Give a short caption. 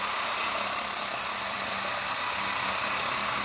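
Angle grinder converted to a core drill, its motor running steadily under load as the core bit grinds down into a concrete slab.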